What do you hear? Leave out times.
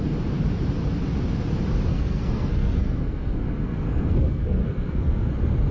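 Steady low rushing rumble of water pouring through a dam spillway, with wind buffeting the microphone.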